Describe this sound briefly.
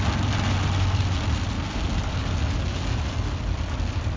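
Inside a car driving on a rain-soaked road: a steady low engine and road drone with tyre hiss from the wet pavement.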